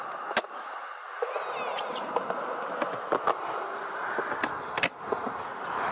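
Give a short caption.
Skateboard wheels rolling on concrete, a steady rumbling hiss. It is broken by many sharp clacks of the board popping, landing and striking ledges and boxes.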